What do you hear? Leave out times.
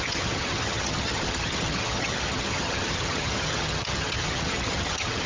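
Scattered light clicks and taps as scissors and 9 mm circular knitting needles are handled over plush yarn.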